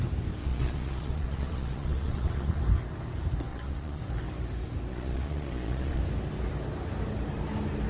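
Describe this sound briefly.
Wind buffeting the microphone, with a steady low engine drone from jet skis and motorboats on the water underneath.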